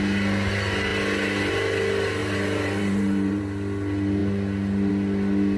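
Milking plant machinery running during the plant wash: a steady low hum with a higher overtone that swells and fades about once a second, under a hissing rush that eases off about halfway through.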